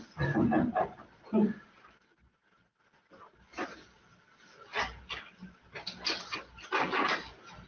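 Breathy laughter dying away in the first two seconds, then scattered rustles and light knocks of paper sheets being handled at the tables.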